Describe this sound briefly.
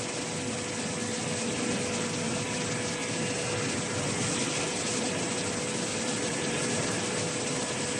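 Hot-rolling helix screw blade forming machine running steadily as it winds an alloy steel strip into a continuous spiral screw flight.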